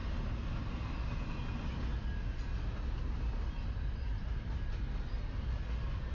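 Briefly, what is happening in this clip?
Double-stack intermodal container cars of a freight train rolling past, with a steady rumble of steel wheels on the rails.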